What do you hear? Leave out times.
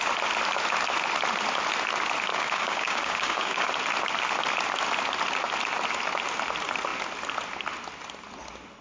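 Audience applause, many hands clapping steadily.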